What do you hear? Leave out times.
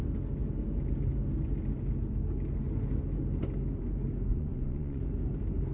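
Heavy truck's engine and tyre noise heard from inside the cab while cruising: a steady low rumble.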